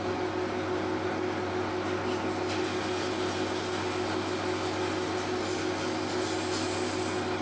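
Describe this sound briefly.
Diesel railcar engine idling with a steady hum while the train stands at a station.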